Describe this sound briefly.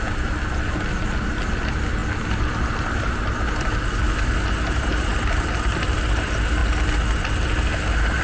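Märklin H0 model train running on the layout's track: a steady rolling noise of wheels on rails.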